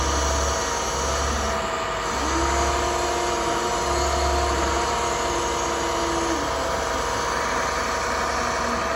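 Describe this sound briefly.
MaxxForce DT turbo diesel of an International 7300 digger derrick truck running steadily, powering the Terex derrick's hydraulics while the boom and auger are worked.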